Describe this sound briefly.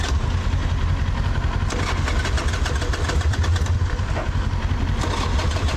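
Kawasaki Ninja 400's parallel-twin engine running after start-up.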